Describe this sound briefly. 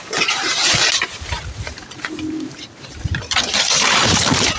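Footsteps and rustling as a person pushes through leafy undergrowth and dry banana leaves, in four uneven bursts.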